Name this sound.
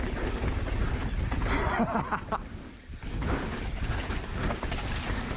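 mountain bike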